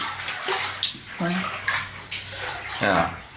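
Floodwater splashing inside a house, with a brief voice about two and a half seconds in.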